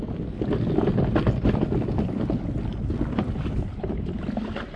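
Inflatable dinghy being pushed down a stony, seaweed-covered foreshore into the water: irregular crunching and scraping of stones under the hull and its launch wheels, with wind buffeting the microphone. It gets quieter near the end as the boat reaches the water.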